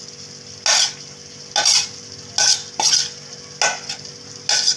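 A spoon scraping fried onion masala out of a stainless-steel bowl, six short scrapes about a second apart.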